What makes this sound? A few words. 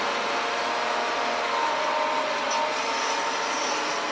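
wheel loader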